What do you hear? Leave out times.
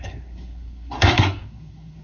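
Kitchen cabinet doors being opened and shut.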